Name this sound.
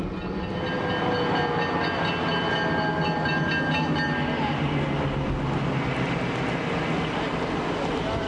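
train horn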